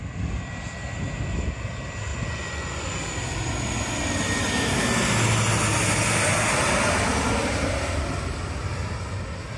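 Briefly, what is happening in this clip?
Airliner passing low overhead on its landing approach.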